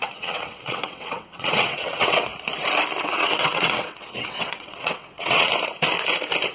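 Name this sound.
paper packaging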